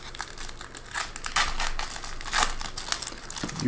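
Foil trading-card pack wrappers crinkling as packs are handled and torn open, in several short bursts.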